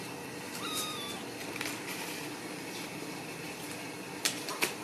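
Ragdoll kitten giving one short, thin mew about a second in. Two sharp clicks come near the end.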